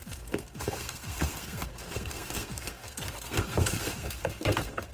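Cardboard box and packaging being handled and opened: rustling and crinkling with irregular knocks, the loudest a few sharp thumps in the second half.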